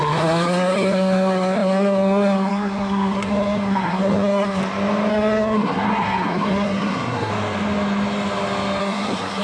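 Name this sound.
race car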